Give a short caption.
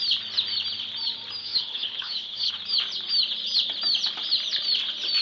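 A large brood of young chickens (chicks) peeping together: a dense, continuous chorus of short, high, falling cheeps.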